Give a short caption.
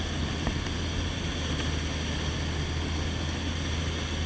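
Boat engine running steadily as the boat moves through the marsh.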